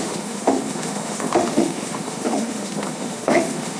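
Thick tamarind-and-coconut gravy with lentil balls simmering in a pot, with a steady bubbling haze and thick bubbles popping irregularly, about five in four seconds, as a wooden spatula stirs it. The gravy is in its final couple of minutes of boiling.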